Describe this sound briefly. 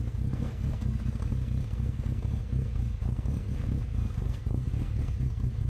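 Honda B20 VTEC four-cylinder engine idling steadily through a freshly built 2.5-inch exhaust with a Turbo Works silencer, heard at the tailpipe.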